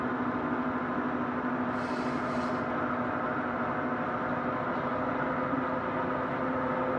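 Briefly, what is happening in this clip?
Lathe turning a bronze ship propeller, a steady machine hum with a few constant tones, while the cutting tool faces the propeller's hub.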